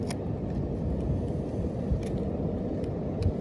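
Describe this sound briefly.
A small scraper scratching dirt off a tortoise's shell: irregular sharp clicks and scratches over a steady low rumble.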